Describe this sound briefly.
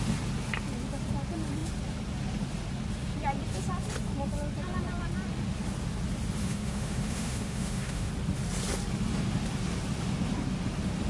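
A steady rushing background noise, heaviest in the low end.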